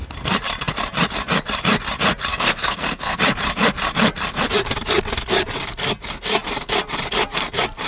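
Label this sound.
footsteps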